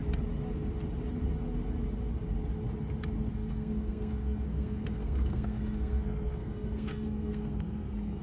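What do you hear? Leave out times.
Airbus A320 heard from inside the cabin: a steady rumble and engine hum at low thrust, with a few light clicks.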